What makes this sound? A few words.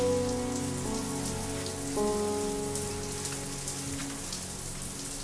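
background music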